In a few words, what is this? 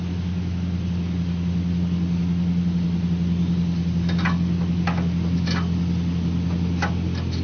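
motor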